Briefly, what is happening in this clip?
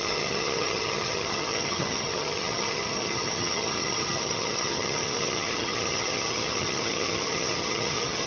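Electric countertop blender running, blending a parsley, mayonnaise and yogurt sauce.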